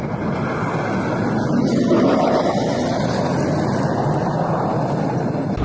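Heavy vehicle engine running steadily as a tractor drives along a snowy road, heard as a steady rush of noise. Near the end the sound cuts abruptly to a deeper rumble.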